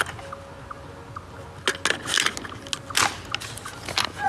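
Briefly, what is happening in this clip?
AR-15 rifle's action worked by hand: a series of sharp metallic clacks and snaps, about a dozen spaced irregularly.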